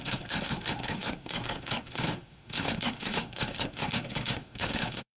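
Typewriter keys being struck in a rapid run of clicks, several strokes a second, with a brief pause a little before halfway. The typing cuts off suddenly about five seconds in.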